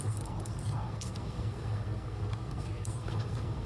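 A few faint, light clicks from hands handling paper and a sheet of foam adhesive dimensionals on a craft table, over a steady low hum.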